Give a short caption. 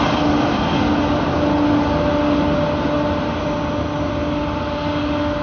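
Double-stack container freight train rolling past, the cars rumbling with a steady wheel squeal, the sound slowly fading.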